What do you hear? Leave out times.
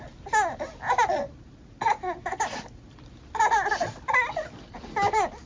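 A baby laughing and squealing in about nine short, high-pitched bursts with brief pauses between them.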